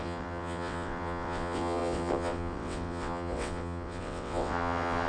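Workshop clatter as a removed exhaust muffler is handled and set down on the floor, with faint voices. Near the end a loud, steady hiss of a pneumatic tool starts up.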